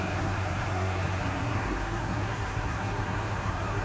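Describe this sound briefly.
International 784 tractor's four-cylinder diesel engine running steadily.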